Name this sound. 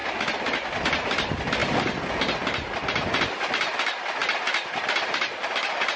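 train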